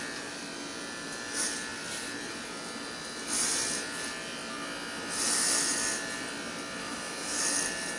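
Remington electric hair clipper with a number four guard, running steadily as it cuts hair, with a louder hiss about every two seconds as each stroke is pushed through the hair.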